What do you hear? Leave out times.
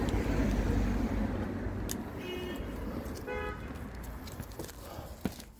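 Car on the road: a steady rumble of engine and road noise.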